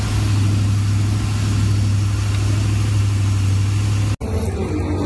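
Jet boat's big-block V8 running under way, a steady, loud low engine drone over the rush of water and wind. It cuts off abruptly about four and a half seconds in, giving way to a different sound with rising tones.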